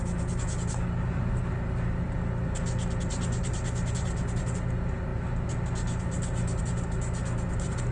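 Steady low machinery hum with a fast, even ticking over it, and hands rubbing and pressing a cut black rubber letter.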